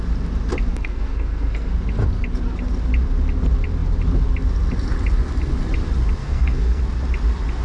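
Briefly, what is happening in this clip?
Low, steady road rumble of a car heard from inside the cabin while driving on wet streets.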